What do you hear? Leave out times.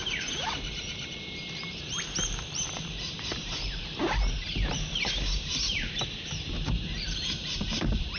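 A morning chorus of many birds calling at once: quick falling whistles and chirps that overlap throughout, with a few soft low knocks from gear being handled.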